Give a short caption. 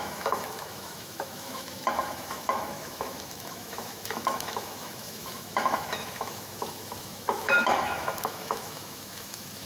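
Wooden spatula stirring chopped onion and garlic in a small pan, with repeated irregular scrapes and taps against the pan over a low sizzle as they sauté.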